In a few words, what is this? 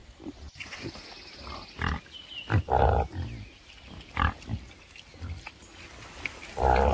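pig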